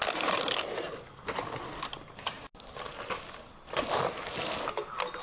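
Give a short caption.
Close crunching and scraping of dry dirt and grit on a dirt track, with scattered sharp clicks and knocks.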